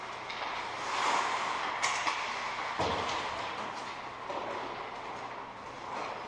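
Ice hockey play in an indoor rink: a steady scraping and rumble of skates on the ice, with stick and puck clacks, and a sharp knock about three seconds in.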